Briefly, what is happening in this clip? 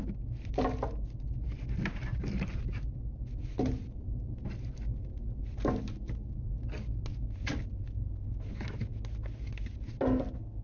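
Wood fire crackling and popping in a Harman Mark I coal stove, irregular sharp snaps over a low steady hum.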